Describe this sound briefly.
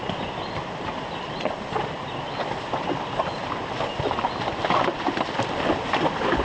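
Horses wading up a shallow rocky stream: hooves splashing and knocking irregularly on submerged stones over the steady rush of the water.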